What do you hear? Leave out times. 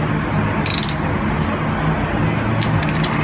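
Hand ratchet and socket clicking as the bolts of a motorcycle transmission side cover are snugged down.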